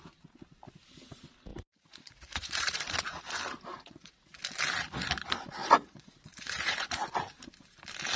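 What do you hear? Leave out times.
A kitchen knife cutting tempeh and leafy greens on a plastic cutting board: scraping and rustling strokes with a few sharp knocks of the blade on the board.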